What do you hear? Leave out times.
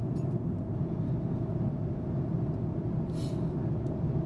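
Steady drone of a jet airliner's cabin in flight: engine and airflow noise with a low hum.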